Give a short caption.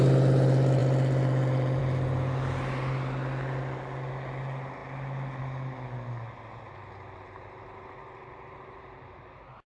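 A car driving past.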